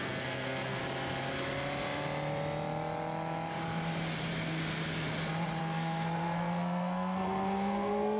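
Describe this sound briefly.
Motorcycle engine accelerating, its pitch climbing.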